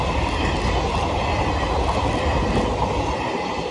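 A D445-hauled train of passenger coaches rolling past close by, its wheels rumbling on the track and clicking over the rail joints a few times. The rumble begins to fade near the end as the train moves away.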